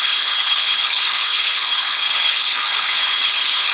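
Cordless angle grinder with a sanding pad running steadily with a constant high whine, sanding a chainsaw chain to take off edges that mushroomed out when the chain was thrown.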